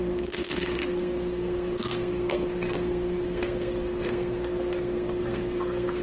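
Crunchy hard taco shell being bitten and chewed close to the microphone: a few sharp crunches in the first three seconds, then fainter chewing clicks. A faint steady hum runs underneath.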